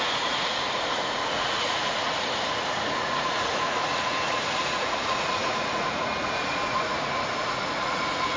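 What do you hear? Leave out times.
Boeing 787 jet engines running at low power.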